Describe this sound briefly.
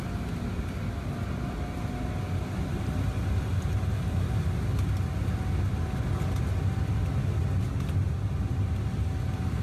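Cabin noise inside an Embraer 190 jet airliner in flight: a steady low rumble of airflow and its turbofan engines, with a faint steady hum that wavers slightly in pitch.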